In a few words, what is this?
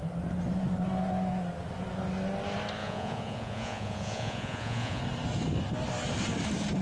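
rally car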